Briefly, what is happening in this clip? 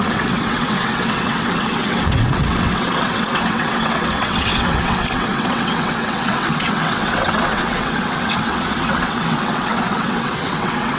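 Steady rushing of water swirling down a whirlpool vortex.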